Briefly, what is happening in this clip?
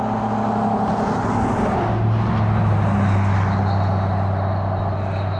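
Passing road traffic.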